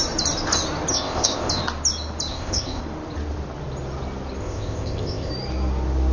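A bird calling a rapid series of high, falling chirps, about three or four a second, which stops about two and a half seconds in. A low steady hum swells near the end.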